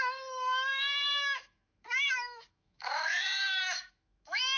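A cat meowing four times: one long drawn-out meow, then three shorter meows about a second apart.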